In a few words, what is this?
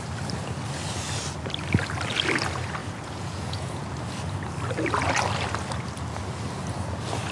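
kayak paddle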